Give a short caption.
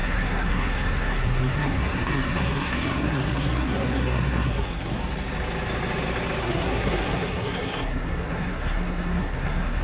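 Truck engine running steadily at low speed, heard from inside the cab as it drives along a rough dirt track.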